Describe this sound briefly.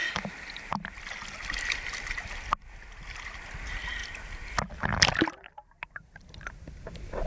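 Sea water sloshing and splashing around a camera held at the waterline.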